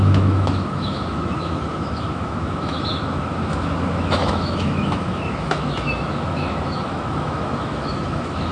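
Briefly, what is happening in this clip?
Steady droning chorus of Brood II periodical cicadas in the background, with birds chirping over it.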